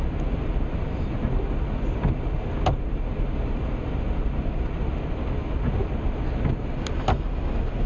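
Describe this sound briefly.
Steady low rumble of a car idling, heard from inside the cabin.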